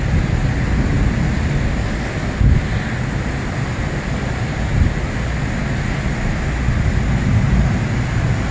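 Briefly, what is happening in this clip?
Heavy rain pouring steadily in a thunderstorm.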